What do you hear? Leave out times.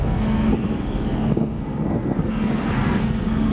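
Engine hum and road noise inside a moving car's cabin.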